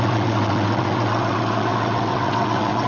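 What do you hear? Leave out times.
Jeep Grand Cherokee Trackhawk's supercharged 6.2-litre V8 running at idle.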